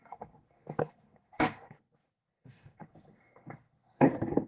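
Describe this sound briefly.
Scattered knocks, clicks and rustles of hands handling tins of dip tobacco.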